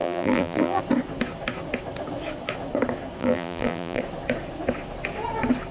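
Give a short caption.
A spatula tapping and scraping against a mixing bowl as cake batter is scraped out into a baking pan.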